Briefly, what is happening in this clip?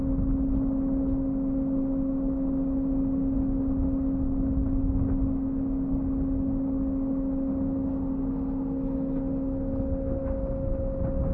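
Steady, loud hum of ship's deck machinery, one low tone with its overtone over a rumble.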